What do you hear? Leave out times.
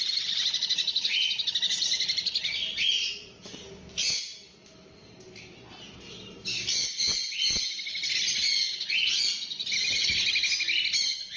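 A brood of nestling parrot chicks calling together in a dense chorus of high chirps, in loud bouts broken by two short lulls.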